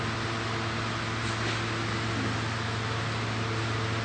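Steady background hiss with a constant low hum, unchanging throughout: room tone with no voice.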